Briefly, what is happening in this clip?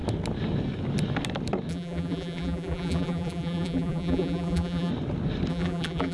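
Wind buffeting an action camera's microphone as it moves fast along a forest trail, a steady low rumble, with frequent sharp clicks and knocks from jolts to the camera.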